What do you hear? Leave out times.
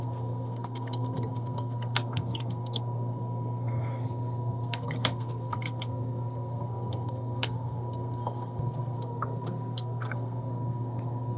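Close-up chewing and biting of a cream-filled macaron, with scattered soft crunches and a few sharp clicks, over a steady electrical-sounding hum.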